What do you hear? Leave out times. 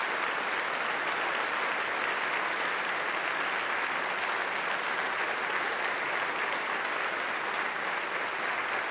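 Large audience applauding steadily.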